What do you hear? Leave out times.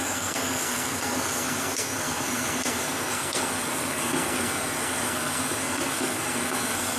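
Bacon and eggplant slices sizzling steadily in a pot while being stirred with wooden chopsticks, with irregular sharp clicks of the chopsticks striking the pot.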